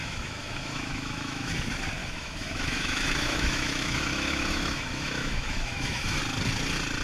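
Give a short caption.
Yamaha WR250R's single-cylinder four-stroke engine running as the bike is ridden along a dirt trail.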